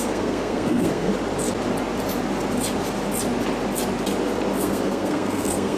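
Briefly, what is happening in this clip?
Paper wrapping being peeled and crinkled off chocolate sticks by gloved hands: light, scattered crackles over a steady background hiss.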